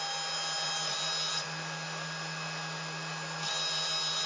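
Protomaker Sprint FDM 3D printer's stepper motors running as it homes and levels the bed: a steady low hum under a higher hiss. The sound changes about one and a half seconds in, and again about a second before the end, when the hum breaks into short even pulses.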